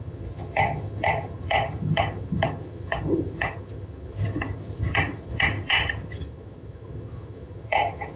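Knife cutting through the crisp, crumbly baked shortcrust of a savory tart, giving runs of short sharp crunches about two a second, in three bursts with pauses between.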